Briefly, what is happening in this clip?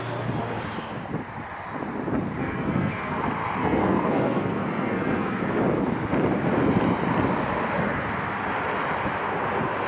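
Jet engines of a Boeing 737-500 on final approach.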